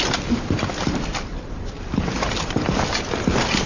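Horses' hooves clopping slowly and unevenly at a walk, a handful of faint separate knocks.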